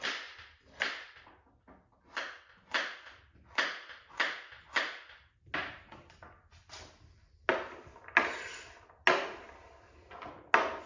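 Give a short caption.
A knife chopping on a wooden cutting board: about twenty short, sharp knocks.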